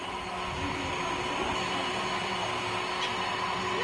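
A steady whirring motor noise with a constant hum, running without a break.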